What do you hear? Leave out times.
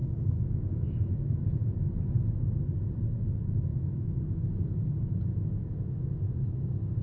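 Steady low rumble of a vehicle's engine and road noise heard from inside the cabin while driving through town traffic.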